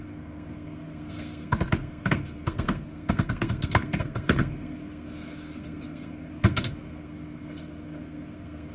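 Typing on a computer keyboard: a run of quick, light key clicks lasting about three seconds, then a short burst of clicks a couple of seconds later.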